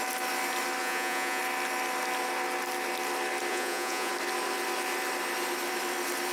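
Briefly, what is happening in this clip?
Steady mechanical drone of boat engines, several held tones at once, with a few faint clicks.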